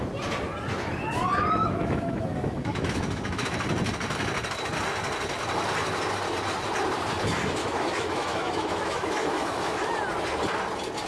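Big Thunder Mountain Railroad mine-train roller coaster climbing its chain lift hill: a steady rattling clatter of the lift chain and wheels on track that takes over about two and a half seconds in. Riders whoop and shout at the start.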